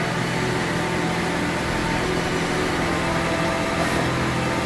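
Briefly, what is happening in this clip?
Skyjet 512 large-format flex banner printer with Konica print heads running while it prints: a steady mechanical hum of its motors and cooling fans.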